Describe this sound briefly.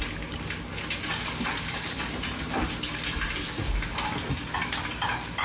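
Small kitchen handling sounds over a bowl of soy-marinated crab.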